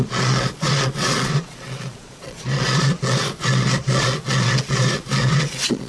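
A damp bark-tanned squirrel skin rubbed back and forth over the edge of a wooden board in repeated strokes, about two to three a second, with a short pause about one and a half seconds in. The skin is being worked to keep it supple while it dries, since left alone it would dry hard.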